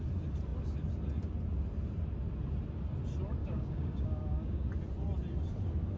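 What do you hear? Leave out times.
Road and wind noise inside a car cabin at motorway speed.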